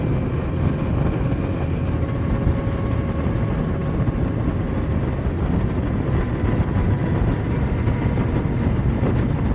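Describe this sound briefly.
2018 Honda Africa Twin's parallel-twin engine idling.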